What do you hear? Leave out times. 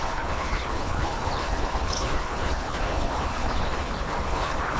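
Small birds chirping in many short, high calls over a steady low rumble of wind on the microphone.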